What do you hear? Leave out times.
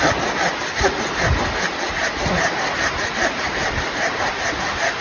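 Red-handled hand saw cutting through a log, with steady back-and-forth rasping strokes of the blade through the wood.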